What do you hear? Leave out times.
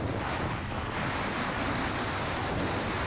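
Loud, steady wind buffeting the microphone of a skier descending at about 60–75 km/h, with the skis running over hard groomed snow beneath it.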